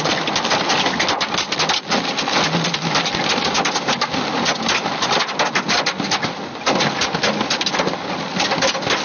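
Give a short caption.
Hail drumming on the roof and windshield of a moving vehicle, heard from inside the cabin.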